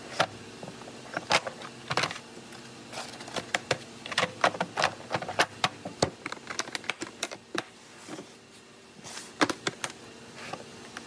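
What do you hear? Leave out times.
Milwaukee Shockwave steel impact sockets clinking and clacking against one another and against the hard plastic PACKOUT organizer case as they are handled and set into its trays.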